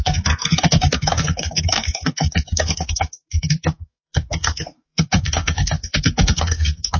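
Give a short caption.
Fast typing on a computer keyboard: a steady run of key clicks broken by a few short pauses.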